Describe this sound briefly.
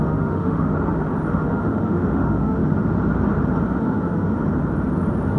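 Steady, muffled rumble of a helicopter's rotors and engine, heard through the window glass of a high-rise from far above.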